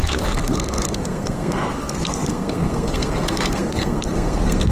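Hooked whitefish splashing and thrashing at the water's surface as it is reeled in, a run of irregular small splashes and clicks.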